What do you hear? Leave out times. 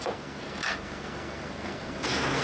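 Kitchen cooking sounds.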